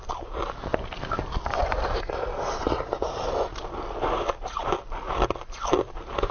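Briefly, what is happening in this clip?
Shaved ice with passion fruit pulp being bitten and chewed, a dense, unbroken run of small crunches and crackles.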